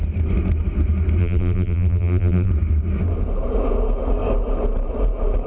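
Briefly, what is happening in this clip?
Wind rushing over a road bike's handlebar-mounted camera at riding speed, with tyre and road noise, as a steady loud rumble.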